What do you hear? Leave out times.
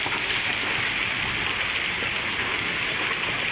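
Heavy rain mixed with sleet pouring down on a street, a steady hiss with a few sharp ticks scattered through it.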